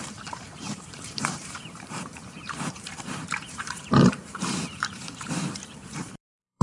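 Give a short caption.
Wild boar grunting.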